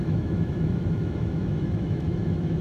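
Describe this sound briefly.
Boeing 777-200ER's GE90 turbofan engines at climb power, heard inside the cabin next to the engine: a steady, unbroken rumble with a steady drone of engine tones over it.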